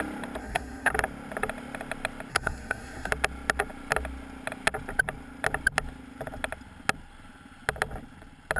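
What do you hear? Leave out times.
Dual-sport motorcycle engine running at low speed on a rocky dirt trail, with frequent sharp rattles and knocks from the bike and its luggage jolting over the stones.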